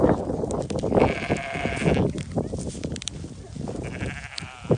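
Bleating from the sheep and goats in the pen: two long bleats, one about a second in and one about four seconds in.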